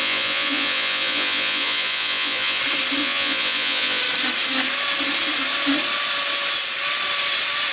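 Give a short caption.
Angle grinder with an abrasive disc grinding a steel bayonet blade, running steadily with a constant whine.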